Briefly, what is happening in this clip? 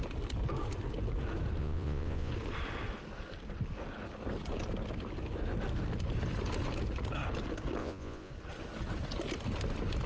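Enduro motorcycle ridden along a rough trail: wind buffeting on the microphone over the running engine, with frequent knocks and clatter from the bumpy ground.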